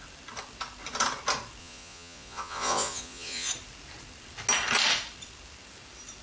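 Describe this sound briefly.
Metal parts being handled on a mini lathe's cross slide and milling vise: a steel plate and blocks clink and scrape in five short bursts.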